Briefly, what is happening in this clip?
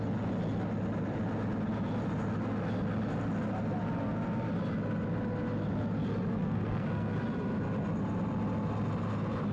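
Military transport helicopter hovering, its rotors and turbines running loud and steady with a constant low hum.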